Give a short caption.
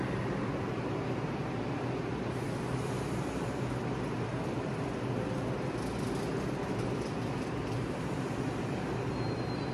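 New York City subway trains in a station: a steady rumble and hum from a train standing at the platform with its doors open.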